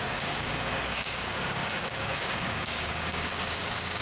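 Bamboo poles knocking and clicking as a bamboo tiki-bar roof is shifted into place by hand: several short sharp clicks, the loudest about a second in, over a steady low hum.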